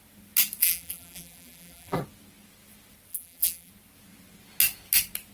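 Sharp metallic clicks, mostly in quick pairs, from a stainless North American Arms .22 mini revolver being handled as its cylinder is fitted back into the frame, with one duller knock about two seconds in.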